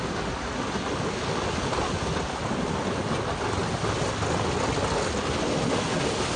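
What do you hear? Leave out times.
Pickup truck pushing snow across asphalt with a front-mounted plow blade.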